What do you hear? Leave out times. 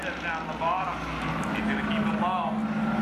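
Two street cars racing side by side at full throttle, their engines revving, the pitch climbing and dropping again as they pull through the gears, with some tire squeal.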